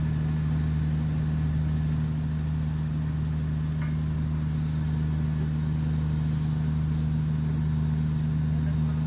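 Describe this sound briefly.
Steady low machinery hum.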